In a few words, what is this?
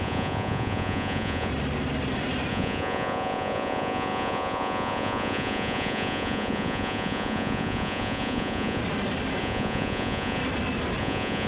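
train horn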